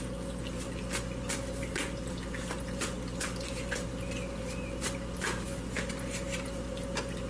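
Small tabletop water fountain dripping and trickling faintly: irregular soft ticks of falling water, one or two a second, over a steady low hum.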